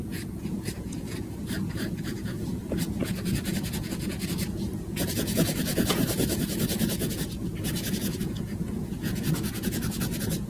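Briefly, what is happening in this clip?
Oil pastel rubbing on paper: a faint, steady run of short scratchy strokes as an area is coloured in.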